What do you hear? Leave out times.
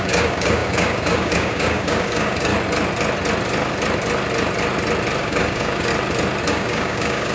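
Briggs & Stratton single-cylinder lawn mower engine making its first start after being rebuilt.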